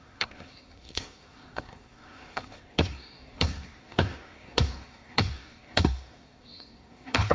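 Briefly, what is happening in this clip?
Dry firewood sticks being cracked and snapped.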